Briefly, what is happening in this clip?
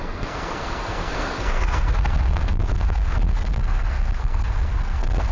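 Steady road and wind noise from inside a moving Subaru SUV, a low rumble under a hiss.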